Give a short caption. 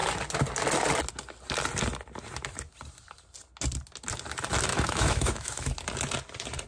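Packing tape on a cardboard box slit with a box cutter and the flaps handled, with scattered rustles and clicks.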